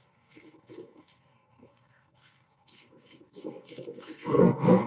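A utensil stirring a chunky trout tartare mixture in a ceramic bowl, giving irregular soft scrapes and light clicks against the bowl.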